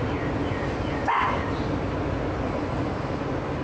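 A Shih Tzu gives one short yelp about a second in as its painful, inflamed anal sac area is squeezed.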